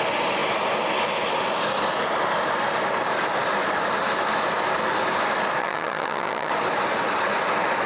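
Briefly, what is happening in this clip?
Small butane brazing torch burning with a steady, loud hiss as its flame heats the aluminium panel of a refrigerator freezer box for brazing.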